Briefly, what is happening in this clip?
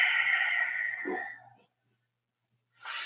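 A woman breathing audibly.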